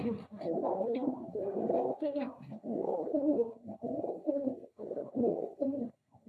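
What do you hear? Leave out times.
Domestic fancy pigeons cooing over and over in a small loft, a run of low pulsed coos.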